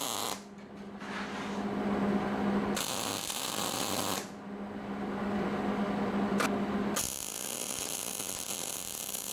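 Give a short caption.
Wire-feed welder's arc crackling and hissing on steel bar.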